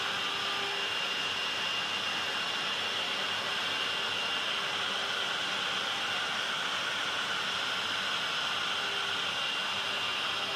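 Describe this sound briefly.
Industrial machinery running steadily: a loud, even rushing noise with a constant hum and a fainter high whine.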